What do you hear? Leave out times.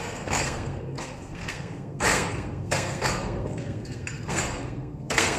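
Wing chun wooden dummy (mook yan jong) struck by forearms, hands and shins as the form is worked: irregular wooden knocks and thuds, often several in quick succession, with short pauses between sequences.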